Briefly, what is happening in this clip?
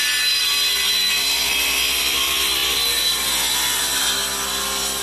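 Table saw ripping a strip off a thick block of mahogany.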